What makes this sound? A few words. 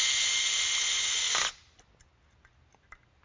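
power drill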